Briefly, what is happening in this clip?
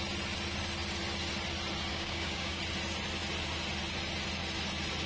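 Sawmill band saw running, its blade ripping lengthwise through an old teak log with a steady hiss over the low drone of the machine.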